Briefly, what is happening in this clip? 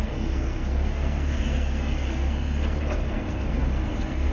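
Doosan DX55 mini excavator's diesel engine running steadily under digging load, its bucket scraping and scooping gravelly soil while digging a trench.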